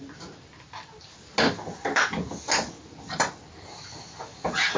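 Five sharp knocks, loosely spaced, starting about one and a half seconds in, with the loudest near the middle.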